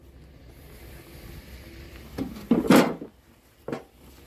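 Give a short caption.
Irregular knocks, clunks and rattles, some loud and sharp and others short and scraping, scattered through the stretch over a low steady hum.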